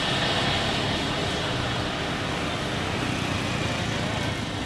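Jet airliner's engines running at taxi power as the plane rolls along the taxiway: a steady roar with a high whine over it, easing slightly near the end.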